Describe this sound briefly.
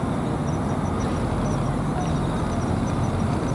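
Steady low outdoor background rumble with a faint high chirring running through it.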